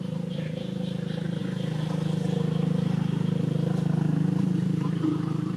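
A motor vehicle's engine running steadily as a low hum, growing a little louder toward the middle and easing off near the end.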